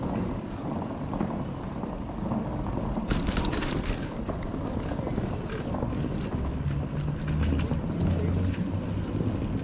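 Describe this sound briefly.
Bicycle rolling over brick street pavers, a steady rolling noise from the bike with a few sharp rattles, about three in all, as it goes over bumps.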